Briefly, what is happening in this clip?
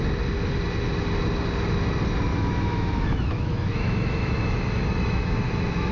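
2017 Indian Scout's V-twin engine running steadily while cruising, with wind rushing over the microphone; the engine's pitch drifts only slightly.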